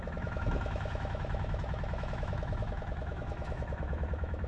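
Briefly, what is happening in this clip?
Fishing boat's engine running steadily.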